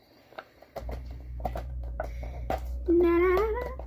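Small crinkles and clicks of a Pringles snack cup's foil lid being peeled off and handled, with one sharper click late on. Near the end a girl hums a short, slightly rising "mm".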